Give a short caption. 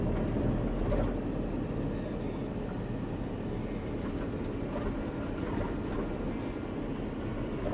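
Road noise inside a moving vehicle's rear cargo area: a steady low rumble of engine and tyres.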